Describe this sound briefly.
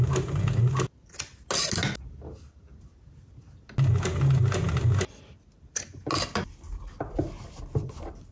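Sewing machine stitching Alcantara in four short runs, each an even, fast needle rhythm that starts and stops abruptly. Between the runs come quieter stretches of fabric handling with a few sharp clicks.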